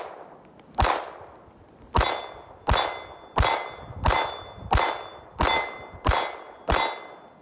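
Ruger LCP II .22 LR pistol firing ten shots, emptying its ten-round magazine: two shots about a second apart, then a steady string of eight at roughly one and a half shots a second. From the third shot on, each crack is followed by a short metallic ring from steel targets being hit.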